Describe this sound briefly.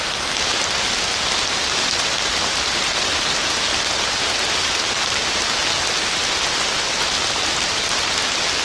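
Steady rain falling on leafy forest trees: an even hiss with the ticks of many individual drops.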